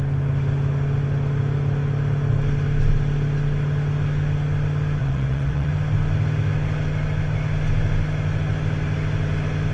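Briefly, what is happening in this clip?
Engine of the tow vehicle running steadily under way with a strong low hum.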